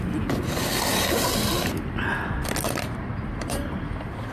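Handling noise as the camera is moved and repositioned: a rustling scrape about half a second in, then a few sharp clicks around two and a half to three and a half seconds in.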